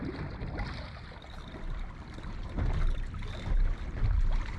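Sea water lapping and trickling against a small boat's hull, with gusts of wind rumbling on the microphone from about halfway through.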